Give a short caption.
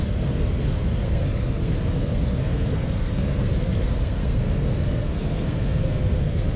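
Steady, even roar of a rushing river, heaviest in the low end and unbroken.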